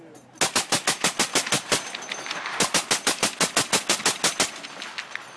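Suppressed M2 Browning .50 BMG heavy machine gun firing full auto, fitted with an Ops Inc .50 cal suppressor: two bursts of about a second and a half each, about eight shots a second, with a short pause between them about one and a half seconds in.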